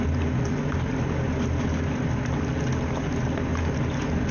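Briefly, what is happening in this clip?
A steady low hum, with faint wet squishing and small ticks from hands rubbing marinade into raw whole chickens in a plastic bowl.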